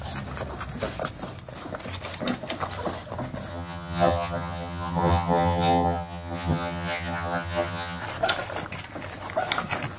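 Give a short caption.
American Staffordshire terrier puppies suckling at their mother, with continuous wet smacking and clicking.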